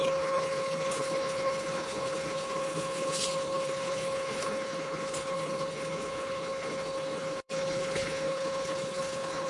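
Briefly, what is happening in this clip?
Stick-welding arc from 7018 rods on an open root pass.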